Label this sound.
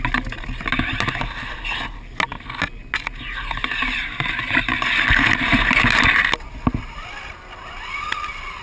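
water splash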